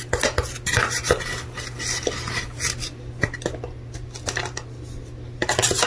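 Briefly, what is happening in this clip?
Frozen cornstarch crunching as it is chewed close to the microphone: bursts of quick, crisp crunches with short pauses between.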